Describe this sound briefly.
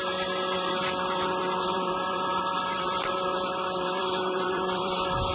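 A steady hum made of several held tones.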